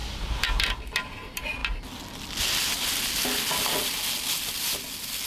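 Cooking at a camping gas burner: a few light knocks as the aluminium mess tin of soup is handled. Then, from about two and a half seconds in, a loud hissing, crackling noise lasting a couple of seconds as soaked rice cakes are squeezed out of their plastic bag into the tin.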